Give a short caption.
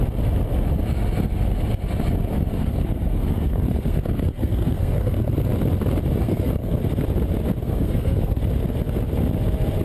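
An Acura NSX's mid-mounted V6 with an aftermarket Comptech exhaust, driven hard on track and heard from inside the cabin as a dense, steady rumble mixed with road noise.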